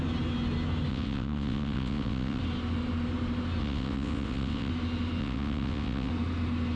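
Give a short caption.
Hyundai 210 crawler excavator's diesel engine running steadily over rushing river water.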